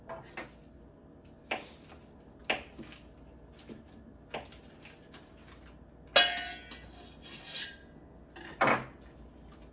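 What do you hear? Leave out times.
Kitchen utensils and dishes clinking and knocking on the countertop as butter is sliced and a hand mixer is handled: scattered taps and clicks.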